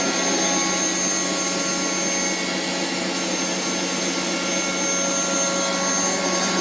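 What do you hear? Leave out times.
Electric stand mixer running steadily at speed, its whisk beating egg whites to stiff peaks.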